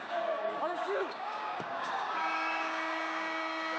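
Basketball game in a gym: shouting voices from the crowd and court, and a single sharp knock of the ball bouncing on the hardwood about one and a half seconds in. A steady held tone comes in about halfway through.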